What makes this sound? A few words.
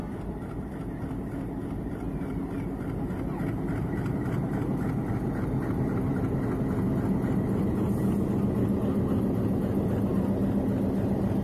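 diesel locomotive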